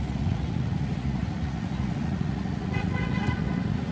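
A vehicle horn gives one short toot about three seconds in, over a steady low rumble.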